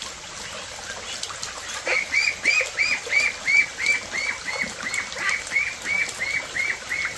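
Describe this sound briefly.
A flock of ducks calling and shuffling.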